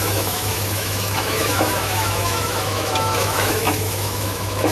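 Mutton pieces sizzling in thick onion-tomato masala in an open aluminium pressure cooker while a wooden spatula stirs and scrapes them, the meat being browned (bhuna) in the spice paste. There are a few sharp knocks of the spatula against the pot, over a steady low hum.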